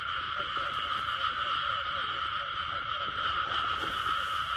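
Dense breeding chorus of rice-field frogs calling after the season's first rains. It is a steady, unbroken high-pitched din, with many short individual croaks over it.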